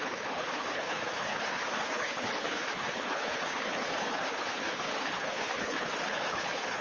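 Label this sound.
hiss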